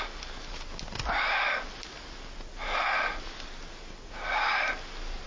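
A man's rhythmic, forceful breathing, four breaths about one and a half seconds apart, timed to his warm-up movements in the cold.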